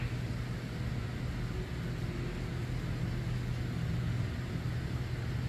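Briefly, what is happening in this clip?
A snooker shot being played.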